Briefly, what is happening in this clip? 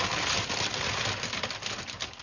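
Brown paper wrapping around a flower bouquet crinkling and rustling as it is unwrapped and handled by hand.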